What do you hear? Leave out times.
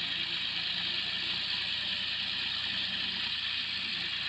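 Tractor engine running steadily as the tractor drives across a field pulling a rear-mounted land leveller.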